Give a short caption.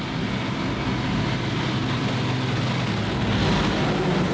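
Airbus A340-300 jet airliner's four CFM56 turbofan engines spooling up as the aircraft begins its take-off roll, a steady jet roar with a low hum that grows steadily louder.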